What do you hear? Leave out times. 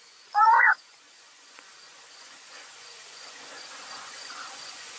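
Japanese quail calling.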